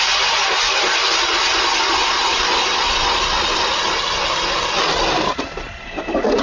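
Power ice auger drilling a hole through lake ice: a steady grinding whir of the blades cutting into the ice, which stops abruptly about five seconds in. A short scraping burst follows about a second later.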